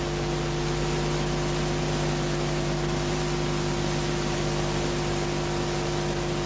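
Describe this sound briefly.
Steady electrical hum under an even hiss, starting abruptly out of silence: the background noise of a mid-1980s videotape recording.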